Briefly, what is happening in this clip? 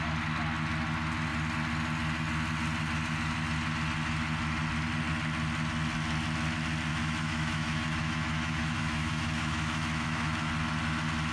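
Petrol-engine inflator fan running steadily at one constant speed, blowing cold air into a hot-air balloon envelope during ground inflation.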